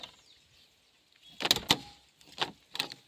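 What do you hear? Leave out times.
Car door of a 1997 Isuzu Panther.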